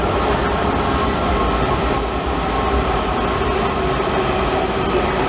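Washington Metro subway train running past an underground station platform: a steady, loud rumble of wheels and running gear with a steady whine of several tones, heard in the vaulted concrete station.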